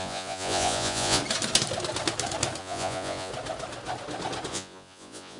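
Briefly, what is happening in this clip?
Domestic pigeons in their loft.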